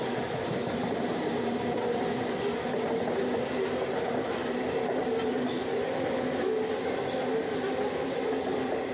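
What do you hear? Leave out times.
Freight train hopper wagons rolling past, their wheels giving a steady squealing whine over scattered clicks and knocks from the running gear.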